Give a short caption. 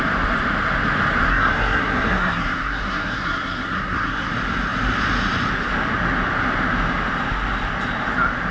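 Steady rush of air flowing past a helmet-mounted GoPro during paraglider flight: an even windy hiss over a low rumble.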